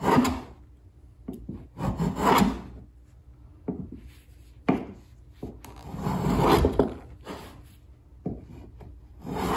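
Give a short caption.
Hand plane shaving the edge of a laminated hardwood banjo neck blank.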